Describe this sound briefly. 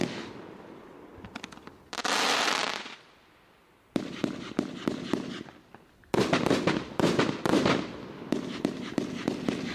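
Riakeo Peking Opera 3X firework cake, a 241-shot barrage of 20 to 30 mm tubes, firing dense volleys of shots in runs broken by short lulls.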